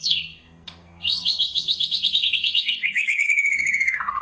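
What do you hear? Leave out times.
White-rumped shama singing loudly: quick whistled notes.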